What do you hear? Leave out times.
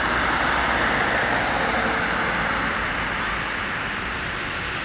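Road traffic.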